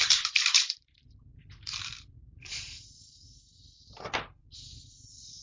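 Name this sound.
spray can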